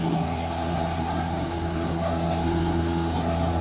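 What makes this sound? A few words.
tractor engine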